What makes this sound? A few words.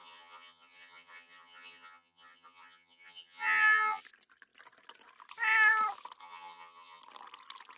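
cat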